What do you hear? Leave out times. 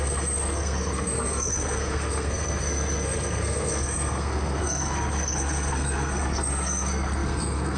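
Steady drone of heavy diesel earthmoving machinery: a Komatsu crawler bulldozer pushing and spreading gravel, with road rollers and a grader working behind it. Faint high squeaks come and go over the engine noise.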